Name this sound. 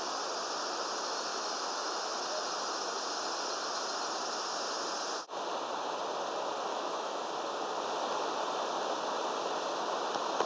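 ambient noise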